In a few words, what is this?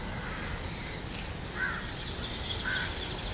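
crow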